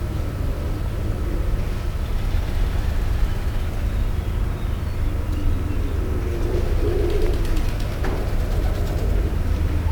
Soundscapes > Urban
250725 09h15 Albi Cloître Saint Salvy - OKM1
Subject : Cloître Saint Salvy ambience, facing north. Date YMD : 2025 July 25 Location : Albi 81000 Tarn Occitanie France. Soundman OKM1 Binaural in ear microphones. Weather : Light grey sky (with small pockets of light). A few breezes About 16°c Processing : Trimmed and normalised in Audacity.
City, July, grey-sky, OKM1, OKM-I, Tascam, France, field-recording, cloister, in-ear-microphones, Tarn, Albi, 81000, Occitanie, Binaural, cloitre, 2025, Morning, Soundman, FR-AV2, Friday, garden, in-ear